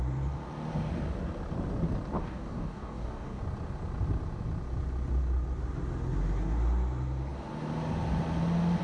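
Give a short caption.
Volkswagen Amarok pickup being driven.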